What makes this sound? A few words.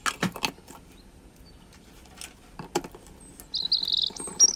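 bird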